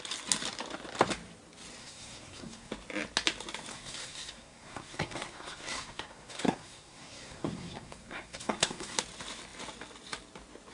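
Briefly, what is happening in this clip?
Clear plastic shrink-wrap crinkling and tearing as it is stripped off trading-card boxes, with foil-wrapped card packs rustling as they are handled; irregular crackles and snaps throughout.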